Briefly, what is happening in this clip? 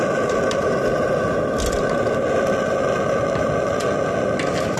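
Hand-held propane torch burning with a steady hiss and a faint whistle while heating an engine's governor shaft, with a few light metallic clicks.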